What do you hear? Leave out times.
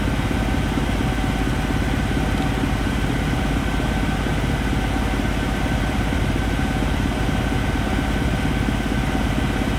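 Steady drone of a light aircraft's engine and propeller heard inside the cockpit in flight, a constant hum with several fixed tones over rushing noise.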